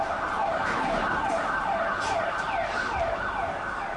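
A siren-like tone that slides down in pitch over and over, about twice a second, below the level of the lecturer's voice.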